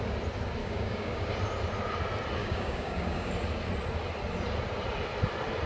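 Two GM-engined NOHAB diesel locomotives of CFL's class MY running steadily as they pull a cement train slowly past, with a deep, even engine sound. A single brief knock comes about five seconds in.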